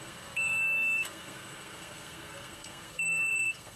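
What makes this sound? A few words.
multimeter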